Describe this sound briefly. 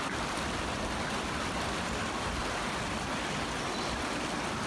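Shallow stream running over rocks: a steady rushing hiss.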